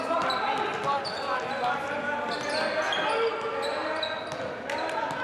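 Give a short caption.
A basketball bouncing on an indoor court under players and coaches shouting, which echoes in a large hall.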